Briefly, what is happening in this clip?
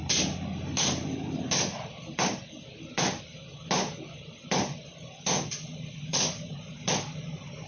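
Sledgehammers struck in turn by two strikers on red-hot steel on an anvil, hand-forging a knife blade.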